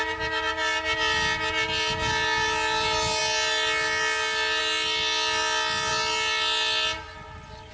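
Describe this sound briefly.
Bangladesh Railway diesel locomotive's air horn: a short toot.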